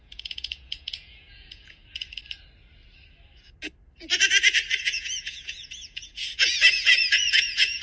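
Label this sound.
laughter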